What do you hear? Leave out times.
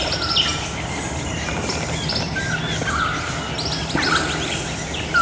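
Busy chorus of a feeding flock of Swift Parrots, mixed with Little Lorikeets and Noisy Friarbirds: many short, high chirps and calls overlapping without a break.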